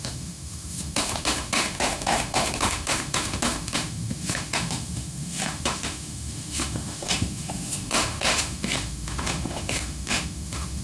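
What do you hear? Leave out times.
Tarot cards being handled and laid out on a wooden tabletop: a long run of faint, crisp card clicks and taps, some in quick strings.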